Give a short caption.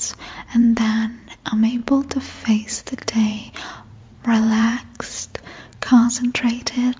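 A woman speaking in a soft, whispery voice, in short phrases broken by breathy pauses.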